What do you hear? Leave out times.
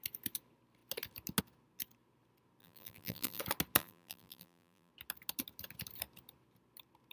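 Typing on a computer keyboard.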